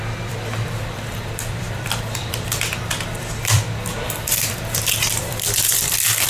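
Handling of sports card packs: scattered small clicks and taps, a sharp click about three and a half seconds in, then a foil card-pack wrapper crinkling and tearing open in the last couple of seconds, over a steady low hum.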